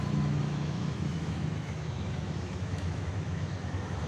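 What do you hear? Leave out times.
Steady vehicle noise, a continuous rumble with a low, wavering hum, with a few faint light clicks.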